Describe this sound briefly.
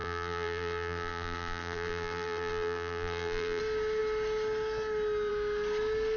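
Handheld 12-volt car vacuum cleaner (a combined vacuum and tyre inflator) running with a steady high whine as it is worked over a floor mat.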